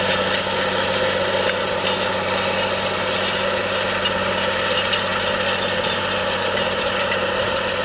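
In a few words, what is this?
tractor engine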